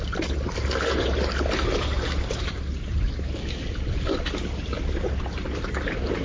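Seawater sloshing and trickling in the gaps between breakwater tetrapods over a steady low rumble, with a sharper slap about four seconds in.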